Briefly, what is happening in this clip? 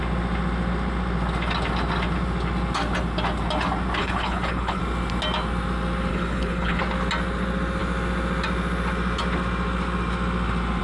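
Diesel engine of a JCB 2DX backhoe loader running steadily, driving its hydraulic earth auger as it drills into the soil.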